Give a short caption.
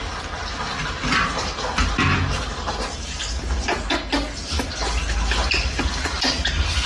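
Water running and splashing steadily, with scattered short knocks and clatters.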